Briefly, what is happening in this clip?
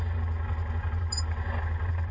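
Knocks and bumps as the driver climbs aboard the Arctic Cat Wildcat 1000.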